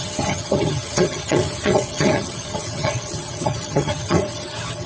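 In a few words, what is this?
spatula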